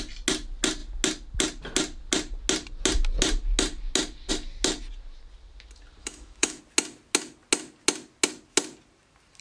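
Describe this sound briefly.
A small hammer tapping a chisel into a copper plate, raising the teeth of a hand-made Japanese grater (oroshigane) one at a time.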